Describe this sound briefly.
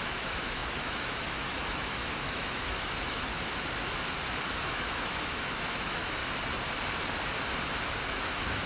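Pistyll Rhaeadr waterfall: a steady rush of water falling and crashing into the pool below, with a deep rumble underneath.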